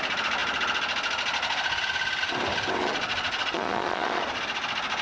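A saw blade cutting through a car's steel door pillar: a steady, fast rasping of metal, with a few short lower noises about two and a half and three and a half seconds in.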